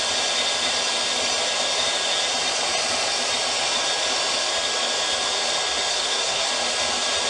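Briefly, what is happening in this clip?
Milwaukee M18 Fuel deepcut cordless bandsaw running at its top speed setting, its 8/10-tooth thick-metal blade cutting through quarter-inch-wall steel tube: a steady whir with a constant high whine.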